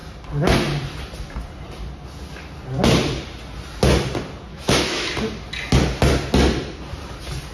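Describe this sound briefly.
Boxing gloves punching padded focus mitts.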